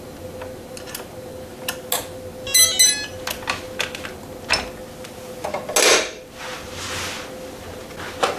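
Hands handling the metal body of a 1/16 RC hydraulic excavator: light clicks and a brief metallic clinking rattle, then one loud snap about six seconds in as the engine-compartment hatch over the battery is shut, and a few more light clicks near the end. A faint steady hum runs underneath.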